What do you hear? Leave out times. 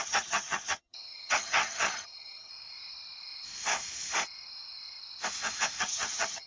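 Crickets chirping.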